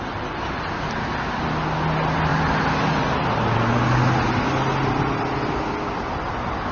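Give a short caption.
Steady rushing roar of the Paterson Great Falls waterfall, heard from a distance.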